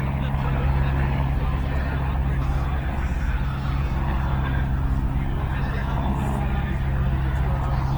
Silverstone Circuit, Towcester, UK - british motorcycle grand prix 2021 ... moto grand prix ...
moto grand prix qualifying two ... wellington straight ... dpa 4060s to Zoom H5 ...
East Midlands, England, United Kingdom, August 2021